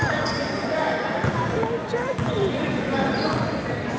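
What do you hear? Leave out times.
Basketball game on an indoor court: the ball bouncing, sneakers squeaking on the floor in short high squeals, and players and spectators calling out, all echoing in the gym.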